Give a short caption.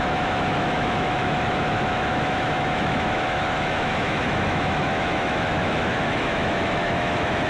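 Small two-stroke engine on a motorized bicycle running steadily under way at cruising speed, over a loud rush of noise.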